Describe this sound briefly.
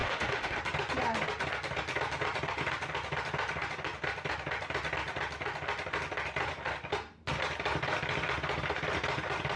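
Garlic cloves being minced in a hand-operated garlic chopping gadget.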